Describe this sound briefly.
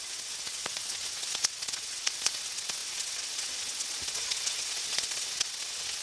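Chunks of chicken and beef with butter sizzling on a hot flat-top griddle: a steady frying hiss with frequent sharp pops and crackles of spitting fat.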